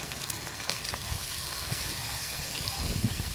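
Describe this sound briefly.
Sliced onions sizzling in hot oil in an iron kadai over a wood fire, with a few light crackles.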